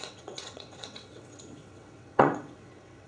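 A few faint ticks from a hand pepper mill, then one sharp knock with a short ring as the mill is set down on the table.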